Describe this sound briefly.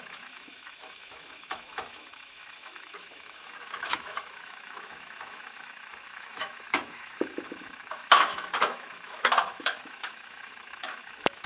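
Cables and plastic connectors handled inside a steel computer case: scattered clicks, taps and scrapes as a SATA cable is pushed into its socket.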